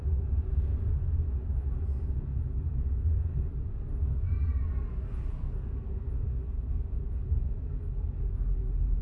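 Prague tram running along street track: a steady low rumble of wheels on rails and traction motors.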